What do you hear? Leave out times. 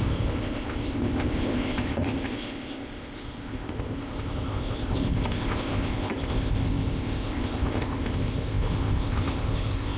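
Mountain bike descending a dirt trail at speed: wind rushing over the camera microphone, tyres on dirt, and scattered knocks and clatter from the bike over bumps.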